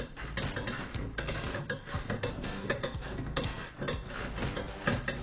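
Quarter-inch drive ratchet with a 10mm deep socket clicking in quick back-and-forth strokes as it runs lock nuts onto studs inside a van door, with small metal clinks against the door panel. The clicking pauses briefly about four seconds in.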